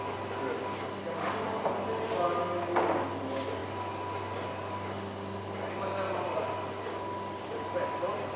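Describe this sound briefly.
Fir-wood panels being handled.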